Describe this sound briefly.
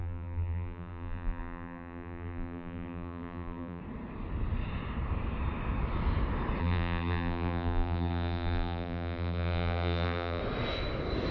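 McDonnell Douglas MD-82 airliner flying low on landing approach, its two rear-mounted Pratt & Whitney JT8D turbofans running.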